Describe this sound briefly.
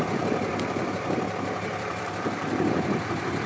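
2007 Dodge Ram 2500's 6.7-litre Cummins turbo diesel idling steadily, heard from behind the truck through its aftermarket big-pipe exhaust.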